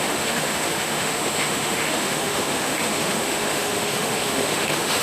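Open-country outdoor ambience: a steady hiss under a constant high-pitched insect drone, with scattered faint ticks and a few louder ones about four and a half seconds in.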